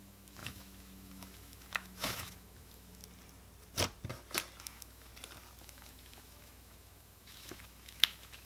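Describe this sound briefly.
Butter slime being kneaded, squeezed and pulled apart by hand, making irregular crackles, sticky tearing sounds and sharp little pops.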